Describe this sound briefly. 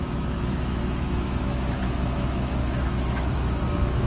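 Farm tractor engine running steadily alongside the machinery of a cabbage harvesting and coring trailer, with a few faint sharp clicks.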